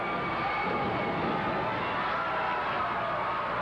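Arena crowd cheering and shouting during a wrestling match, a steady roar with a few voices holding long yells above it.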